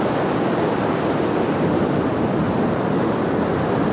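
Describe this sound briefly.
Small ocean waves breaking and washing up a sandy beach: a continuous rushing surf that swells and eases gently.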